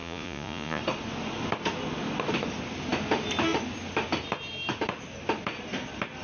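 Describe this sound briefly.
Butcher's knife striking beef on a wooden chopping block made from a tree-trunk section.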